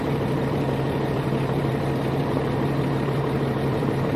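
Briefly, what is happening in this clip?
Renault Premium DCi six-cylinder truck diesel engine running steadily at idle, heard from the open engine bay.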